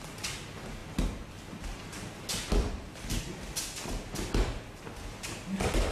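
Bare feet stamping and slapping on judo mats as throws are drilled, a run of sharp thuds at uneven intervals. The loudest thud, near the end, is a thrown partner landing on the tatami.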